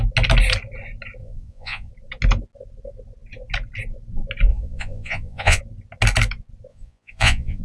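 Computer keyboard being typed on: irregular key clicks in quick runs with short pauses, over a faint steady hum.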